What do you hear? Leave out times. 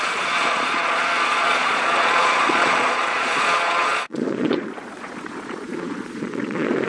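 Strong wind on the microphone, a steady rushing noise.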